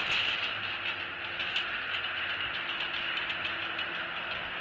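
Dry nest grass rustling and crackling in many short clicks as an adult bald eagle shifts its head and body in the nest cup over its newly hatched chick, over a steady hiss.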